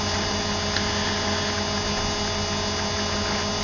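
Steady electrical mains hum over a low background hiss, unchanging throughout.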